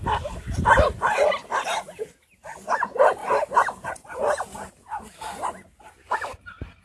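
A dog barking excitedly in quick, repeated short barks, about three a second, with a brief pause about two and a half seconds in and fading near the end.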